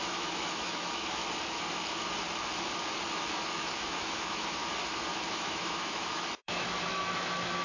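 84-inch Blanchard rotary surface grinder grinding the face of a metal riser block under flood coolant: a loud, steady, hissing grind. Near the end the sound drops out for an instant and comes back as a steadier machine hum with a faint high whine.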